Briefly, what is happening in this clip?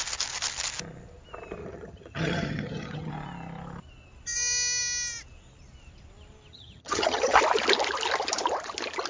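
A string of different animal calls, one after another with quiet gaps.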